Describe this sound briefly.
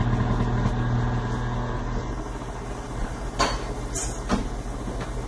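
KitchenAid stand mixer driving its pasta roller attachment: a steady motor hum as a folded sheet of pasta dough is fed through the rollers.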